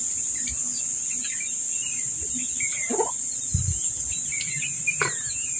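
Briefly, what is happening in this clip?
Chickens clucking in a yard.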